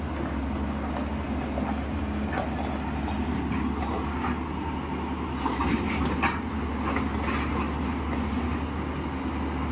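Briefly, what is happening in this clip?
SANY SY215C crawler excavator's diesel engine running steadily as the machine tracks down off a lowbed trailer.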